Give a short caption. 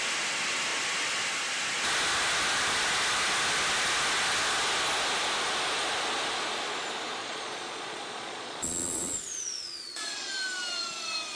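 Small model turbine jet engine running hard on diesel fuel: a loud roar with a high, steady whine, broken by a few abrupt jumps in level.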